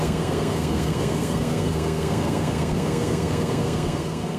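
Cessna 172 SP's four-cylinder Lycoming engine and propeller running steadily in cruise, heard from inside the cabin, fading out near the end.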